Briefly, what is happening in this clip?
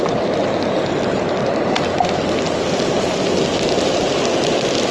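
Butter sizzling and foaming in a hot nonstick frying pan, a steady hiss.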